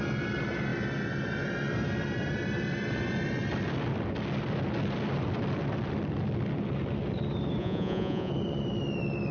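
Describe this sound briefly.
Steady drone of B-17 bombers' piston engines, with the whistles of falling bombs over it.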